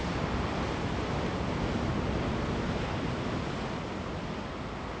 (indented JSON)
{
  "title": "台26線, Manzhou Township, Pingtung County - the sea washes the shore",
  "date": "2018-04-23 11:36:00",
  "description": "On the coast, wind, Sound of the waves, the sea washes the shore\nZoom H2n MS+XY",
  "latitude": "22.19",
  "longitude": "120.89",
  "altitude": "5",
  "timezone": "Asia/Taipei"
}